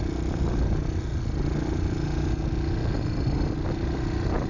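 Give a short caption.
Quad bike (ATV) engine running steadily while riding across sand, with a few brief knocks.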